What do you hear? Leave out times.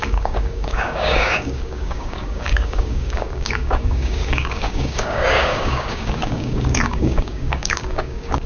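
Close-miked chewing and biting of a large mouthful of food, full of short sharp mouth clicks and smacks.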